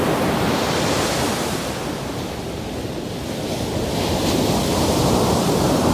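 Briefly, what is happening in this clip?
Ocean waves breaking on a beach.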